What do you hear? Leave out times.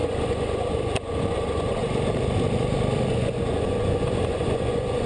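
Old motorcycle's engine running steadily while the bike rides along at a constant pace.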